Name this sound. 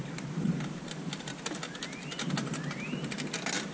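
bird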